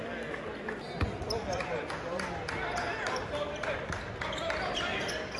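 Gym crowd chatter with a basketball bouncing on a hardwood court; one loud thump just under one and a half seconds in.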